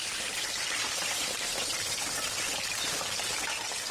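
Hot oil sizzling and crackling in a cast-iron skillet of frying chicken-fried cube steak: a steady hiss full of fine pops.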